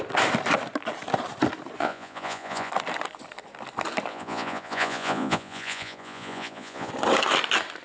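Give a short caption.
Plastic shrink wrap and foil trading-card pack wrappers crinkling and tearing as a box is unwrapped and the packs are handled and ripped open. The rustling comes in irregular bursts with short lulls between.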